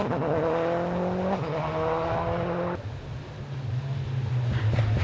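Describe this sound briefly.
Rally car engines being driven hard flat out, the pitch climbing and dropping again and again through gear changes, in about three separate passes broken by sudden cuts.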